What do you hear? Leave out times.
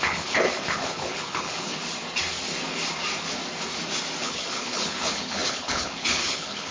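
Water running and splashing as aluminium milk jugs and churns are washed and scrubbed by hand.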